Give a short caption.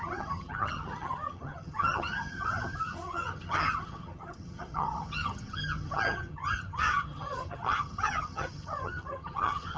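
A litter of young Tibetan mastiff puppies whimpering and yelping together.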